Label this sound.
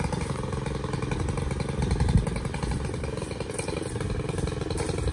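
pole saw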